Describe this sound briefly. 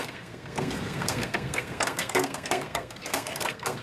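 Hail and heavy rain falling, a dense, irregular clatter of pellets striking hard surfaces over a steady wash of rain noise.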